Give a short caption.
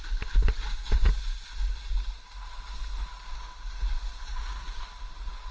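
Snowboard sliding and scraping over crusty snow, heard through an action camera riding along, with a low rumble of wind on the microphone. Sharp knocks come with bumps in the snow.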